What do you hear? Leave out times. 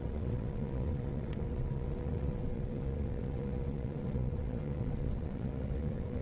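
Claas Lexion combine harvester working steadily through standing wheat: a continuous heavy engine and threshing drone with a steady high whine over it.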